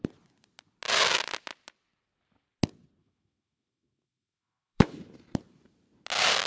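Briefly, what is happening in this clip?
500-gram Noisy Boys firework cake firing, alternating rotating mines and aerial breaks.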